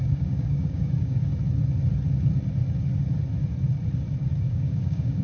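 Gas-fired main burner running with a loud, steady low rumble, as the manifold gas pressure comes up to about 3.5 inches of water column at full fire.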